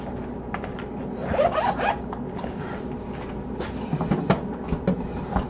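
A zipper on a tool kit case being pulled open with a rasping run, followed by a scatter of light clicks and taps as tools are handled.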